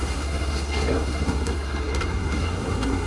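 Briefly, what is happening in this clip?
Excavator's diesel engine running with a steady low drone, with squeaks and creaks and a few sharp metal clunks from the working machine.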